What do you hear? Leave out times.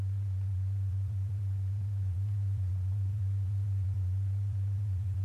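Steady low pure tone, the vibration note exciting a stretched paper diaphragm strewn with lycopodium powder; at this frequency the powder piles rotate anti-clockwise.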